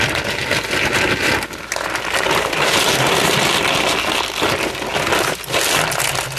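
Small packets of plastic packaging crinkling and rustling as they are handled and shuffled, loudest about two and a half seconds in.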